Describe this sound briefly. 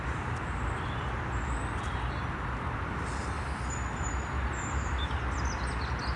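Steady rumble of motorway traffic, with a few faint, high bird chirps above it.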